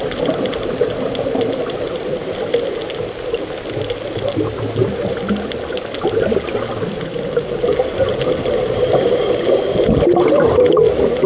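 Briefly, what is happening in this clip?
Scuba breathing heard underwater through a regulator.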